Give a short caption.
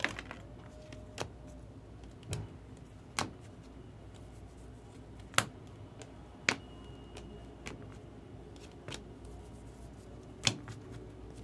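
A stack of 2024 Bowman baseball cards being flipped through by hand.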